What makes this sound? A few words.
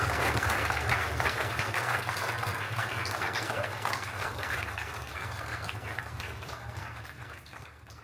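applause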